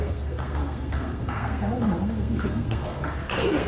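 A table tennis rally: the celluloid ball clicking sharply off rubber paddles and bouncing on the table, a hit about every half second.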